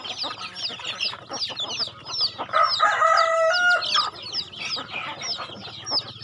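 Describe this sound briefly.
A flock of chicks peeping in a constant high chorus of short falling cheeps, with hens clucking as they feed at a grain trough.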